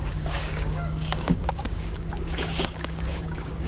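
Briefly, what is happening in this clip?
Kayak paddle strokes: the blade dipping and splashing, with water dripping and lapping in many short, irregular splashes. Geese honk now and then in the background.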